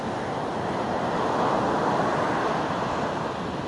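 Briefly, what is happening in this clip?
Sea surf breaking on a beach.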